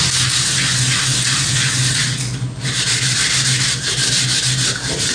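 A soapy steel wool pad scrubs a stained aluminium lid, scouring off the stains in a quick run of rough rubbing strokes that pause briefly about two and a half seconds in.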